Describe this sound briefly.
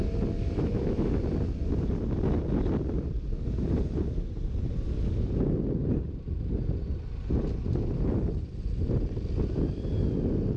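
Wind buffeting a GoPro's stock microphone inside its waterproof case, over a KTM Duke motorcycle's engine running underneath, its pitch rising and falling as the bike accelerates and slows.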